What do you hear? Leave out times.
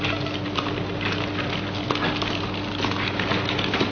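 Typing on old beige plastic computer keyboards: a steady, dense patter of key clicks.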